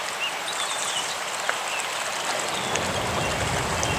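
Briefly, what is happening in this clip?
Shallow floodwater flowing and lapping over flooded grass, with small splashes from spawning river carp thrashing at the surface.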